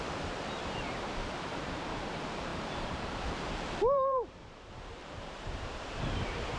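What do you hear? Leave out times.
Rushing white water of a rocky forest stream cascading over boulders, a steady loud rush.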